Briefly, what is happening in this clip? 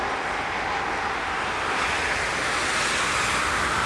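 Boeing 777-300 twin-engine jet airliner approaching and landing: a steady jet roar.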